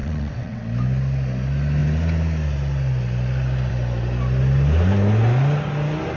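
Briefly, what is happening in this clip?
Land Rover diesel 4x4 engine revving hard under load on a steep off-road hill climb.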